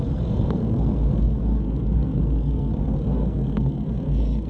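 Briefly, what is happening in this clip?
Wind rushing over the microphone of a camera on a moving bicycle, with tyre noise on tarmac.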